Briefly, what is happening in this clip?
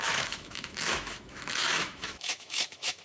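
A Velcro (hook-and-loop) flap on a crash pad being peeled apart in a series of rips.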